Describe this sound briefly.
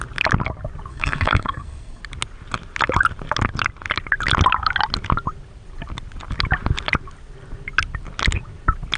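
Water gurgling and sloshing, heard underwater by the camera, with many irregular sharp clicks and crackles and uneven bursts from swimming movement.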